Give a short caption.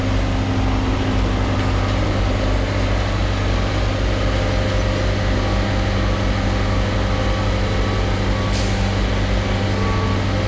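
Diesel engines of a CAT AP655F asphalt paver and a CAT CB-335E tandem roller running steadily at close range, a loud, deep hum.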